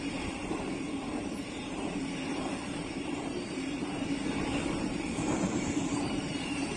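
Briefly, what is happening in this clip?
Container wagons of an intermodal freight train rolling past close by at steady speed: a continuous rumble of steel wheels on rail with a steady hum and constant fine clicking from the wheels and couplings.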